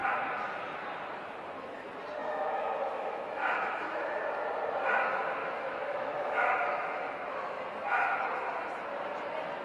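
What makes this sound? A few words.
dog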